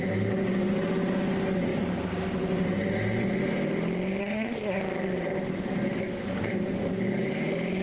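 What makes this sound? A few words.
truck engine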